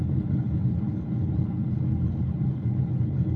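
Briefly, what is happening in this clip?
Steady cabin roar of a Boeing 777 in cruise, heard from inside at a window seat beside the wing engine: a deep, even rumble of engine and airflow with a faint steady hum above it.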